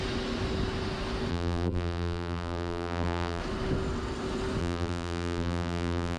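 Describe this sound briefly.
Diesel semi truck running as it pulls an end-dump trailer slowly forward, with a steady whine throughout.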